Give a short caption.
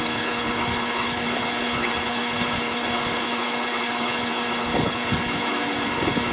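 A steady hum with several held overtones, constant in pitch, with a few faint knocks.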